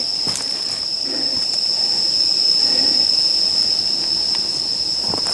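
Night insects calling: one steady, unbroken high-pitched trill of a cricket-type insect.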